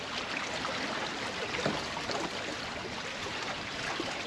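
Choppy water lapping and sloshing against a kayak's hull and the bridge pilings, with a brief knock about two seconds in.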